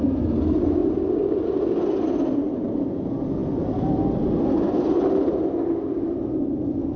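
Nemesis Inferno, a Bolliger & Mabillard inverted steel roller coaster, with its train running along the track overhead: a continuous rumbling roar with a low hum that falls slightly in pitch at the start, then holds steady.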